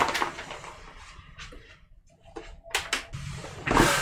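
A book being fetched and handled: scattered light knocks and clicks, with a louder rustle of paper near the end.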